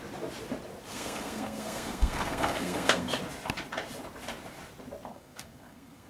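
Skis scraping and hissing over packed snow as a giant slalom racer carves past, loudest in the first half, with several sharp clicks after it.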